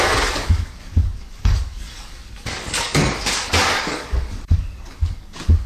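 A series of dull thumps and knocks, about ten spaced unevenly over six seconds, with rustling between them.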